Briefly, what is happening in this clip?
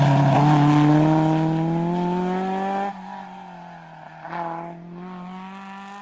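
Rally cars at full speed on a stage, one after another in quick cuts: engines revving hard, the pitch climbing and falling again and again through gear changes and braking.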